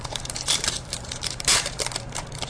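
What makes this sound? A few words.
card pack wrapper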